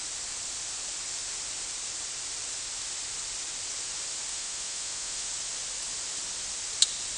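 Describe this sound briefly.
Steady hiss of water falling and splashing down the rock walls of a pothole shaft.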